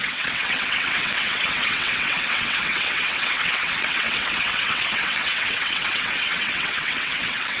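Large audience applauding steadily, with no voices standing out.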